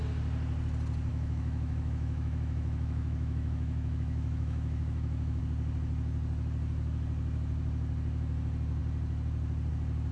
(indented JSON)
{
  "title": "Trelissick Landing for King Harry Ferry, UK - King Harry ferry arriving at Trelissick",
  "date": "2013-03-05 16:00:00",
  "description": "Recorded on Falmouth University Field Trip with students from Stage 2 'Phonographies' module:\nSoundfield SPS200 recorded to Tascam DR-680, stereo decode",
  "latitude": "50.22",
  "longitude": "-5.03",
  "altitude": "22",
  "timezone": "Europe/London"
}